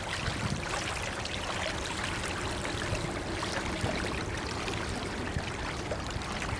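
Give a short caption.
River water lapping and splashing at the shore in small irregular splashes, with a faint steady low hum underneath.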